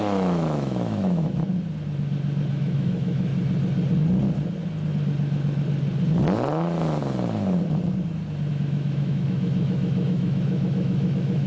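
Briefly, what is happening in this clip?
BMW E36 M3 straight-six breathing through a custom 3-inch stainless steel exhaust with a Burns Stainless muffler.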